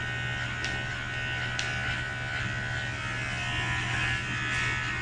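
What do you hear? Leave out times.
Electric hair clipper buzzing steadily while trimming the nape of short hair, its buzz dipping and swelling a little as it is worked through the hair.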